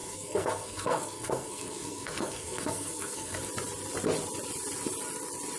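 A spatula knocking and scraping in a pan as it stirs and breaks up fried rohu fish heads in thick sizzling masala. There are about ten sharp knocks over a steady sizzle, the loudest about four seconds in.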